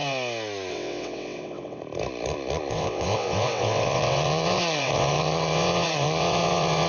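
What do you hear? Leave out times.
Stihl MS 381 two-stroke chainsaw ripping red angico wood into boards. It runs at full throttle with its pitch wavering under load.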